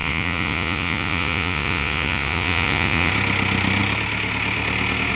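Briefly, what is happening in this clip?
Diesel tractor engine running steadily under load as its front dozer blade levels soil.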